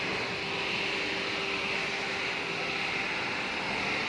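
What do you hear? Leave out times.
Two-side brush roller sanding machine running on plywood: a steady drone with a constant hum. Five brief knocks are spread unevenly through it.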